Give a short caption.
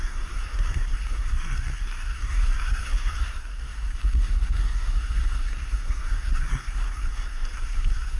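Skis sliding and carving over groomed snow with a steady scraping hiss, under a gusting wind rumble on the action camera's microphone from the downhill speed.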